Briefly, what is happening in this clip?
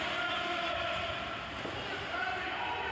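Ice hockey game in an arena: repeated sharp knocks and thuds of sticks, puck and bodies against the boards, with players shouting across the ice.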